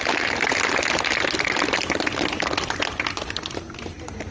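Audience of children applauding, a dense patter of many hands clapping that dies away near the end.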